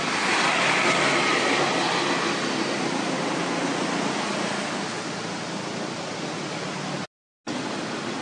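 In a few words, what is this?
background noise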